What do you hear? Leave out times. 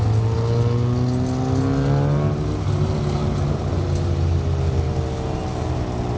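Road traffic: car engines running as vehicles drive past, their pitch sliding up and down.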